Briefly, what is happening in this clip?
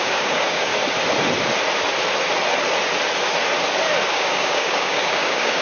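Fast-flowing river water rushing and churning over rapids, a steady, even rush.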